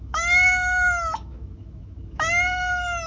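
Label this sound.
cat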